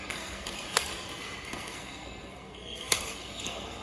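Badminton racket strikes on a shuttlecock during a rally: two sharp hits about two seconds apart, the second the louder.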